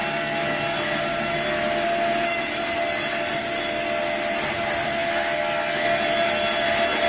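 OF-300 board edger running, its saws trimming the bark edges off a board fed in on the belt conveyor: a steady machine noise with constant whining tones. It grows a little louder about five and a half seconds in.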